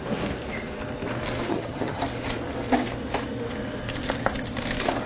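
Scattered light clicks and handling noises as a dental Velscope handpiece is picked up and handled, over a faint steady hum.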